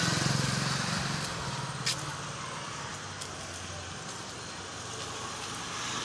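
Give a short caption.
A motor vehicle's engine running nearby.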